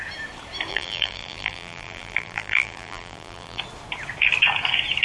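Small birds chirping in short, high calls, with a busier run of chirps near the end and one sharp click about halfway through.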